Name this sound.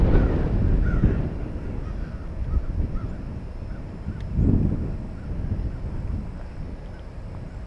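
horse hooves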